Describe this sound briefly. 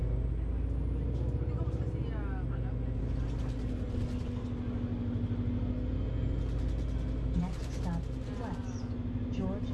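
City bus running, heard from inside the passenger cabin: a steady engine hum whose pitch steps up and down as the bus changes speed, over constant road noise.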